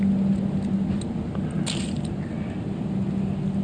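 Small clicks and light handling noise of a hard jerkbait lure being worked out of a crappie's mouth by hand, with one sharper click about two seconds in. A steady low hum runs underneath.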